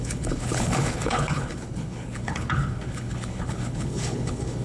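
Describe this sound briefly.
Skinny pig (hairless guinea pig) eating hay and rustling through hay and paper bedding.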